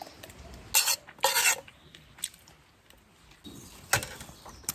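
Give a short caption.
Metal spoon clinking and scraping against a thin aluminium pot while the last of a meal is eaten.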